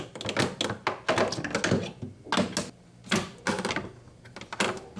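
Metal rack slide rails being unclipped and pulled from the wine cellar's inner side wall: a run of light, irregular clicks and taps.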